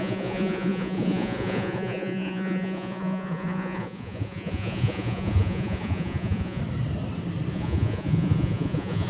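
Diesel engine of a heavy cargo truck passing close by, its note dropping in pitch as it goes past and then falling away suddenly, with motorbike engines and road traffic after it.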